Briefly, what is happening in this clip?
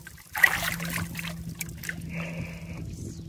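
Water splashing against the side of a boat as a jack crevalle is held in the water and released.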